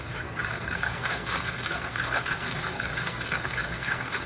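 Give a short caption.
Wire whisk stirring sugar into water in a stainless steel pot, a rapid, continuous scraping and swishing of the wires against the metal.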